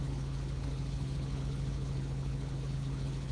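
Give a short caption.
Robinson R44 helicopter heard from inside the cabin in flight.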